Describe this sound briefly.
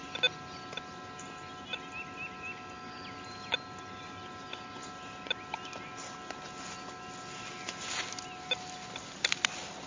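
Minelab E-Trac metal detector giving a faint, steady tone while pinpointing a target in the ground.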